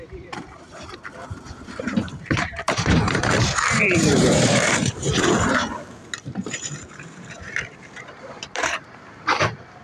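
Skateboard wheels rolling over concrete, growing loud as the board passes close by from about two and a half to five and a half seconds in, then fading. Sharp clacks of boards hitting the concrete and voices are scattered around it.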